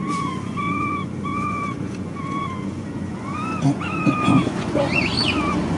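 Newborn long-tailed macaque crying: a run of short, even coos about one every half second, then longer calls that rise and fall, and shriller squeals about four and a half seconds in.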